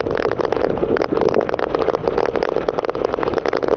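Bicycle tyres rolling over a packed dirt and gravel path, a steady crunching crackle of many small ticks and grit.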